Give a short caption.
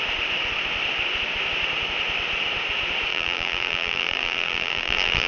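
Steady rushing of a waterfall pouring over rock ledges.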